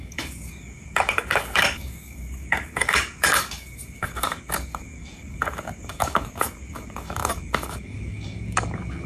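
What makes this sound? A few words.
plastic toy capsule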